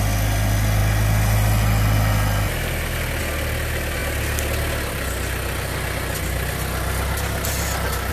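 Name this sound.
tractor engine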